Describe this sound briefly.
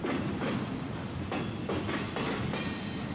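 Empty railroad flatcars of a CSX freight train rolling past close by: a steady rumble of wheels on rail, with regular clickety-clack clicks as the wheels cross the rail joints.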